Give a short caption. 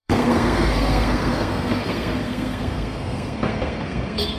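A steady outdoor rushing noise.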